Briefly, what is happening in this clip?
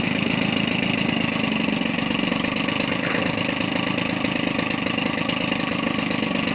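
Weedeater Featherlite 25cc two-stroke engine, converted for a radio-control plane and turning an 18x6 Master Airscrew propeller, running steadily at an even speed. Its muffler baffle is drilled out to exhaust better, which makes it a little louder.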